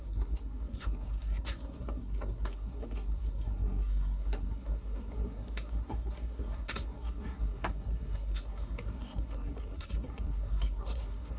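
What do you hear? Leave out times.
Close-miked chewing and wet lip-smacking of a person eating saucy beef ribs by hand, with many small clicks.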